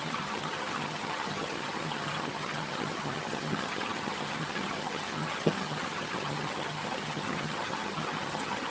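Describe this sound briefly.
Steady rush of flowing stream water, even and unbroken.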